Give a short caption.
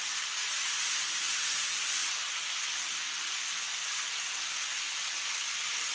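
Model train running past on the track.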